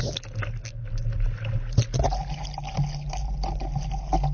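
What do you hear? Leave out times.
Lake chop splashing and sloshing against the hull of a small Sabot sailing dinghy, with spray coming over the low deck. Steady wind buffets the microphone underneath.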